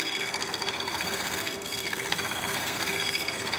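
Belt grinder running with its abrasive belt grinding a steel knife blade into a distal taper: a steady hiss with a whine over it. The grinding briefly lets up about one and a half seconds in.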